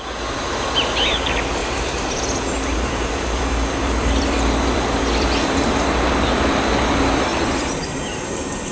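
Outdoor countryside ambience: a steady low rumble that eases near the end, with a small bird chirping a few times about a second in and faintly again later.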